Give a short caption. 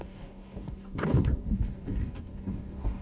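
Steady low hum of a fishing boat's engine.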